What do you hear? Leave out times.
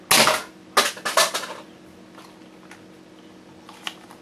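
Hard plastic clicks and snaps from a toy pistol that fires plastic bullets, as it is loaded and worked.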